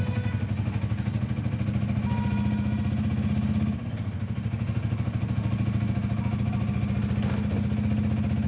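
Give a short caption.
Auto-rickshaw engine running steadily while driving, heard from aboard the auto.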